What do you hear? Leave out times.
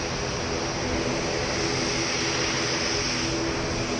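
Aircraft engine noise on an airport apron.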